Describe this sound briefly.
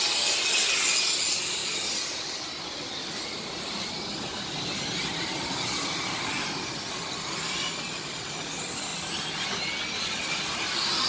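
Radio-controlled model racing trucks lapping an asphalt track, their small motors making a high-pitched whine.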